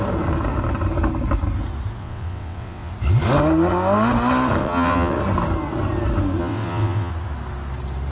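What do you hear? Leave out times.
Ferrari 488 GTB's twin-turbo V8 idling.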